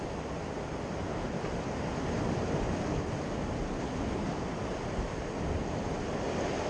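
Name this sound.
sea waves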